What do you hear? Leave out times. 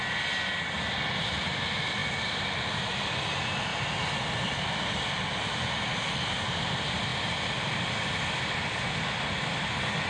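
English Electric Lightning F6 jet fighter's Rolls-Royce Avon turbojets running on the ground with the aircraft standing still: a steady high whine over a broad rumble.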